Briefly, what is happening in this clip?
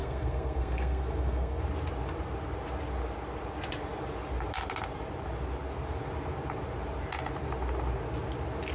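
Scattered light clicks and taps as crayons are picked up, knocked together and set down on a wooden desk.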